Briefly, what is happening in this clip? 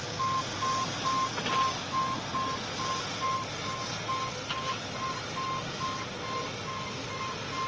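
John Deere 270C LC amphibious excavator's diesel engine working under load as it crawls on pontoon tracks, with a warning alarm beeping steadily.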